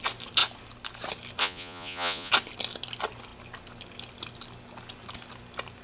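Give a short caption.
Close-miked eating sounds: a mouthful of instant noodles being chewed, with many small wet mouth clicks.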